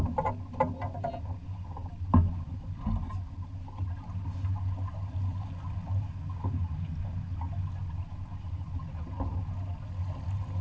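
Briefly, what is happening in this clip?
A sailing yacht under way: steady wind rumble on the microphone and water rushing along the hull.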